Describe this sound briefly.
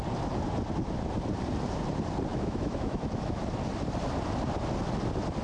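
Steady road and wind noise from a moving car.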